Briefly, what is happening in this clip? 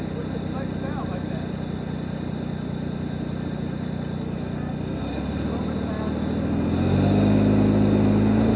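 1997 Lexus LX450's 4.5-litre straight-six engine pulling steadily at low revs in a slow off-road crawl, with a steady hum.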